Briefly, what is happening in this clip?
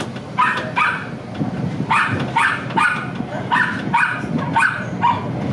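Tram under way.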